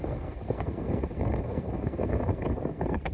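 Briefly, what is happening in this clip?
Wind buffeting the microphone: a heavy, uneven rumble with frequent short gusts.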